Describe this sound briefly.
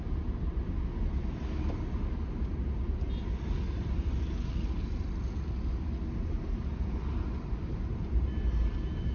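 Camper van driving, a steady low rumble of engine and road noise.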